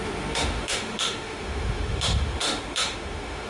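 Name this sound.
hammer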